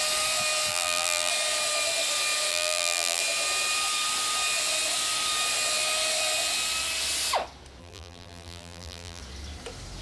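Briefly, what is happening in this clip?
Pneumatic wet polisher mounted in a GPW-A01 stone beveling jig, running on a granite slab edge.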